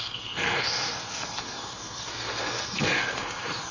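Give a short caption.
Rustling and scraping of branches and bark as a man climbs down a tree.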